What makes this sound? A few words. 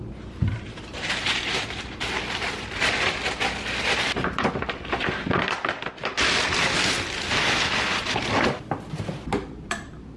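coffee beans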